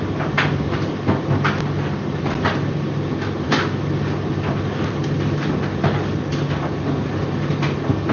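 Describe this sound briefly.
Indesit IDC8T3 8 kg condenser tumble dryer running: a steady hum of the motor and turning drum, with irregular sharp clicks and knocks from the load tumbling in the drum.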